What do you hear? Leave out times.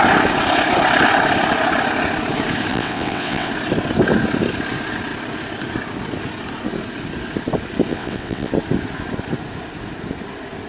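Freight train of fuel tank wagons rolling past on the rails, a steady rumble that fades gradually as it moves away.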